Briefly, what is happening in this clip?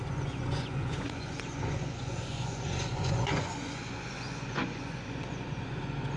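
JCB backhoe loader's diesel engine running steadily under load as the backhoe arm digs and swings buckets of soil, with a few sharp clanks.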